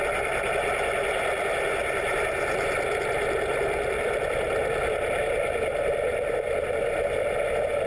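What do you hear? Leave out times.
A yacht's engine driving its 16-inch, two-blade folding propeller, heard underwater as a steady, unchanging drone.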